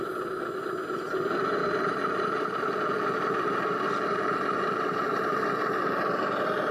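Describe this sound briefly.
Steady mechanical running of an RC model's hydraulic tipping system as the dump trailer's bed lifts.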